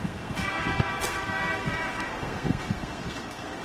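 Street ambience with scattered low thuds and a steady horn tone held for about two seconds, starting about half a second in.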